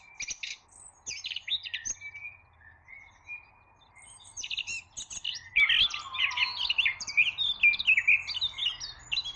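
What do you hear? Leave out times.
Small songbirds singing.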